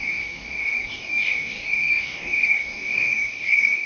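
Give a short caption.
Outdoor evening ambience.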